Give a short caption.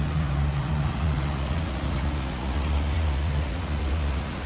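Road traffic on a wet street.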